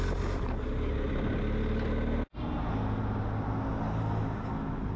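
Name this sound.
vehicle horn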